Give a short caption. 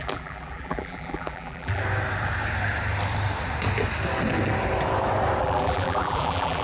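Distant vehicle noise: a steady low rumble.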